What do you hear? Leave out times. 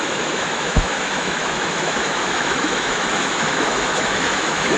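Creek water rushing over a shallow riffle, growing slightly louder as it nears.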